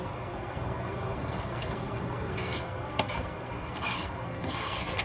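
Metal chopsticks beating eggs in a stainless steel bowl, scraping and clicking against the sides in several short scratchy spells.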